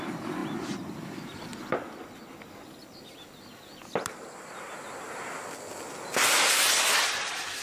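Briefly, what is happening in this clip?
Firecrackers going off one after another.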